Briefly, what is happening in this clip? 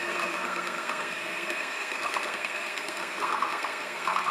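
Electric hand mixer running steadily, its twin beaters whipping buttercream in a glass bowl.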